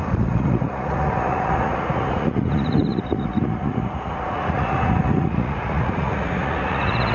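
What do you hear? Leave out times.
Airbus A380-800's four Engine Alliance GP7200 turbofans on landing approach: a steady jet rumble with a high whining fan tone.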